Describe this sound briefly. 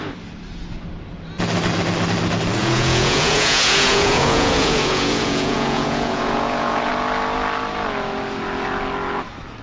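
Drag-racing vehicles launching and accelerating hard, engines revving up in pitch and dropping back at each gear change, in several short passes that cut suddenly from one to the next.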